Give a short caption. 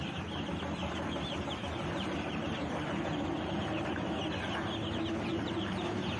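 A dense, continuous chorus of high peeping from a large brood of chicks about two weeks old, many birds calling at once, over a steady low rumble.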